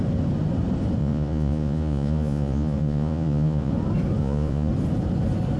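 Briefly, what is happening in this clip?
Steady cabin noise inside an Airbus A380 descending on approach.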